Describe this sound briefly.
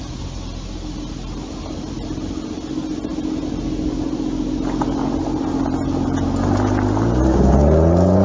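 BMW Z4 M40i's turbocharged inline-six running at low revs, growing steadily louder as the car approaches.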